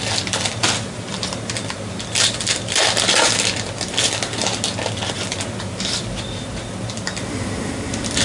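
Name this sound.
card pack wrapper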